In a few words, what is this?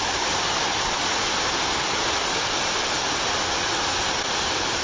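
rain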